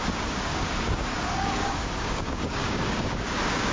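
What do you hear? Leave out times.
Wind buffeting the microphone: a steady rushing noise with a restless low rumble underneath.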